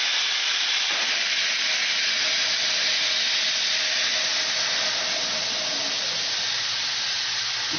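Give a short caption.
Plasma cutter torch cutting metal.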